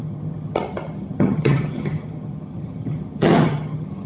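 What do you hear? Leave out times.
Dishes and spoons being handled on a table.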